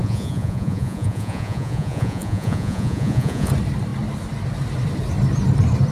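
A moving car's engine and road noise heard from inside the car, a steady low rumble that cuts off suddenly near the end.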